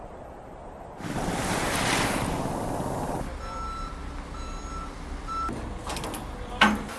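Heavy-equipment warning beeper sounding four times in a row over outdoor machinery noise, followed near the end by a single sharp knock.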